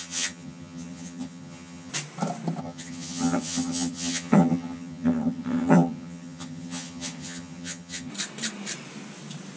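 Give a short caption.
Copper plumbing fittings being scrubbed by hand to clean bare metal for soldering.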